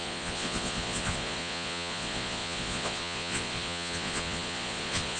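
Computer keyboard being typed on: irregular keystroke clicks, a few louder than the rest, over a steady background hiss.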